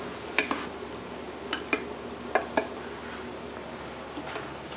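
Light clinks and taps of a measuring cup against a flour canister as flour is scooped out, about five sharp ticks in the first three seconds over a faint steady hum.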